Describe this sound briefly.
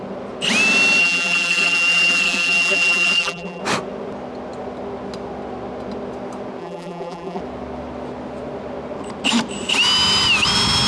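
Cordless drill drilling 1/8-inch rivet holes through a snorkel spigot flange into a plastic airbox.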